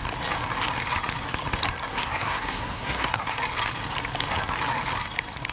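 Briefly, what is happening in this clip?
Dishwasher running, heard from inside the tub: a steady rush of water spraying and splashing.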